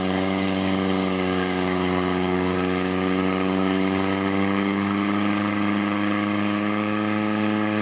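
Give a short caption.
Portable fire pump's engine running at high revs while pumping water out through the attack hoses.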